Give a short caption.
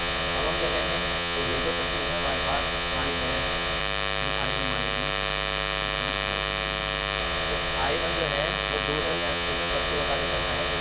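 Steady electrical buzz from inverter-powered lighting picked up on the recording: a constant hum with many evenly spaced overtones reaching high into the treble, unchanging in level.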